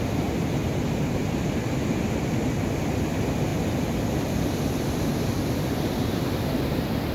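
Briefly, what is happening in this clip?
Floodwater rushing across a road after heavy rain, a loud, steady rushing noise.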